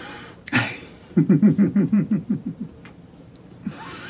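A woman gives a short run of quick voiced pulses, about eight a second and falling slightly in pitch, like a brief laugh, with a sharp breath just before it. A steady hiss starts near the end.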